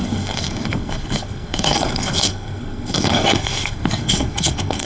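Trading cards being handled: scattered soft clicks and short rustling scrapes, with a sharper click about two seconds in.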